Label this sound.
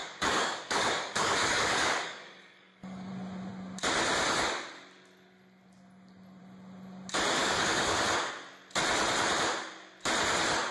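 submachine gun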